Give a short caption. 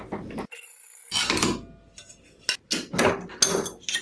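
A run of short, separate workshop handling sounds: rubbing, scraping and small knocks of hand work on wood and metal.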